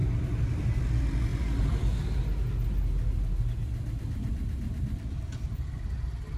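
Steady low rumble of a small car's engine and road noise heard from inside the cabin, easing a little about four seconds in.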